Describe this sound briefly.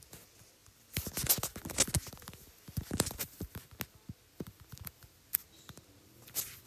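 Fast, irregular tapping of fingertips typing on an iPad's on-screen keyboard, in quick clusters of taps with short pauses between them.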